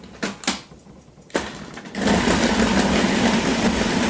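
A few plastic clicks and knocks from the food processor's bowl and lid, then about two seconds in the food processor's motor starts and runs steadily, its S blade kneading a ball of bread dough.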